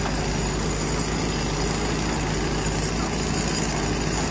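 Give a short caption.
JCB 3DX backhoe loader's diesel engine running steadily while its backhoe arm works, a constant even drone.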